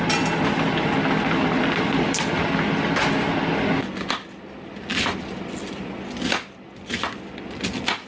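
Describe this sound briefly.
A microwave oven running with a steady hum while a chef's knife chops cabbage and green onion on a wooden cutting board, in sharp, irregular knocks.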